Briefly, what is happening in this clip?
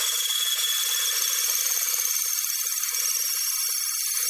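An old bandsaw running, its blade cutting through a chunk of wood.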